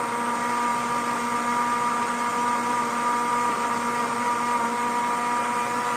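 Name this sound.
blender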